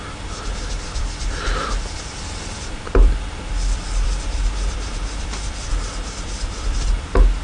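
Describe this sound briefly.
A blending brush dabbed onto an ink pad and brushed over embossed cardstock.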